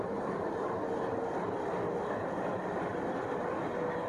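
Passenger train running on the rails: a steady, loud rumble and rattle of wheels and coach, heard from on board.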